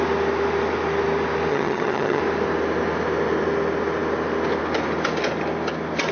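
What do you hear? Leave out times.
John Deere mini excavator's engine running steadily while it digs a trench in clay soil.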